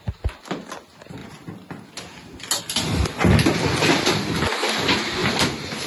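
Soft footsteps and handling noise from a hand-held phone camera moving into a small tiled bathroom. A sharp click comes just under two and a half seconds in, then a louder, irregular rustling with small knocks.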